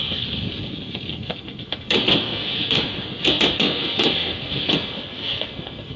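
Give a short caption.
Fireworks exploding.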